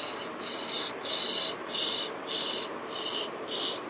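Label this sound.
mouth hissing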